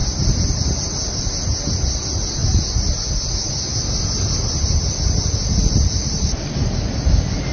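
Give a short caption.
Cicadas buzzing in a steady high-pitched chorus, with wind rumbling on the microphone.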